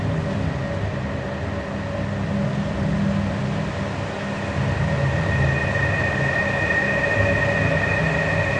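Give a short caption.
Dark ambient dub track built from processed field recordings: a dense, fluctuating low rumble under steady held tones.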